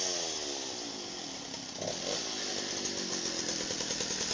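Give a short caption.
Stihl S10 two-stroke chainsaw running at high revs after a carburetor diaphragm replacement.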